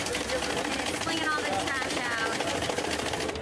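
iRobot Looj 330 gutter-cleaning robot driving along a gutter, its motor and spinning auger making a fast, even rattle as it flicks dry leaves; the rattle cuts off shortly before the end.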